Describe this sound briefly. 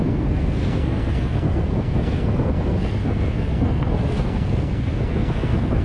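Heavy wind buffeting the microphone, with water rushing and splashing past the bow of a motorboat running at speed.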